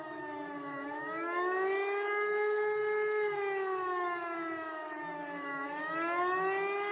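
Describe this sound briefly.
Civil-defence air-raid siren sounding the warning signal.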